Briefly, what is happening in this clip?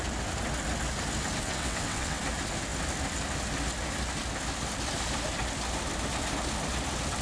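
Steam traction engine driving a threshing machine by a long flat belt, threshing beans: the separator, belt and engine running steadily together as one dense, even machinery noise.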